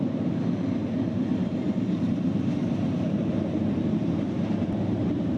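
Loud, steady rumble of a diesel freight locomotive passing close below as it runs into a rail tunnel.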